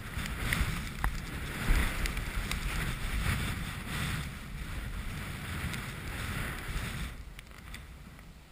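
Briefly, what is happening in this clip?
A snowboard sliding and carving over snow.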